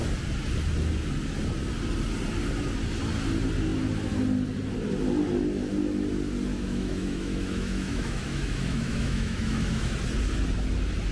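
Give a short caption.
Road traffic on rain-wet streets: a steady low rumble of passing vehicles.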